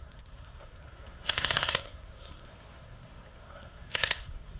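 Airsoft rifle firing two full-auto bursts, each a fast even rattle of shots. The first starts about one and a half seconds in and lasts half a second; the second, shorter, comes about four seconds in.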